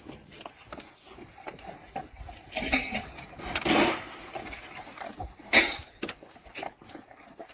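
A pack of beagles feeding at a trough: scattered clatter and knocks, with two louder scuffling stretches about two and a half and three and a half seconds in and a single sharp knock about five and a half seconds in.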